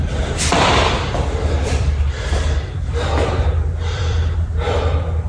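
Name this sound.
person breathing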